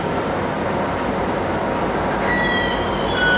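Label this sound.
train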